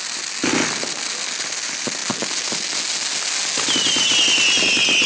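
Consumer fireworks going off: steady crackling with a bang about half a second in. From about three and a half seconds in, a rapid run of shrill, falling whistles sounds over dense crackling.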